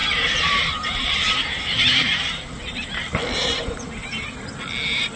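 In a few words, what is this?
dog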